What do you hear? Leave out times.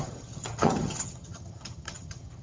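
Scattered knocks and clicks of hands handling things on a desk.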